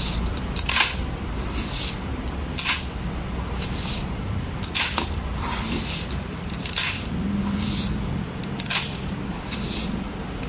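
A metal spoon scraping and scooping dry cat kibble out of a plastic bowl, a faint rattling scrape about once a second.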